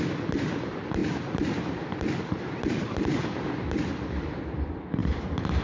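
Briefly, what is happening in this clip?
Aerial fireworks display.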